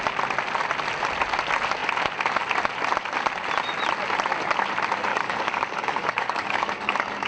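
Crowd of spectators applauding: many hands clapping in a dense, steady stream.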